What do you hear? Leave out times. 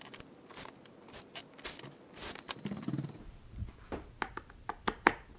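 Hand screwdriver driving stainless screws through silicone bumper feet into a hardwood cutting board: several runs of quick scraping, squeaking turns with pauses between.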